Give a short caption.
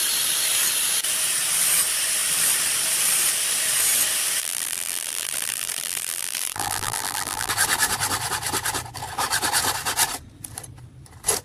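Angle grinder with a thin abrasive disc grinding the cutter teeth of a chainsaw chain: a steady high hiss.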